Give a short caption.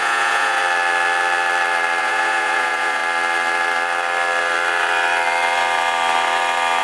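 Yamaha Aerox 50cc scooter's two-stroke engine running on the stand through a Giannelli Extra Chrome expansion-pipe exhaust.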